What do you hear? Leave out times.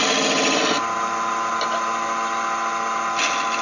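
Nova wood lathe running with a steady hum while a skew chisel cuts the spinning wooden piece.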